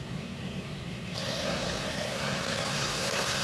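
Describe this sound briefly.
A few knocks of cookware.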